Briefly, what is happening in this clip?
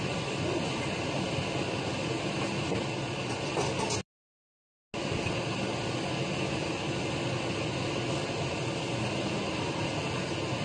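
Steady whooshing fan noise, with a few sharp clinks of kitchen utensils against dishes.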